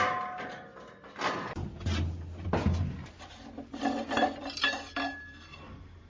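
Metal clanks and clinks on a combine's steel frame and engine deck, some ringing briefly, with a dull thud about two seconds in, as the engine-oil dipstick is handled and drawn out to check the oil.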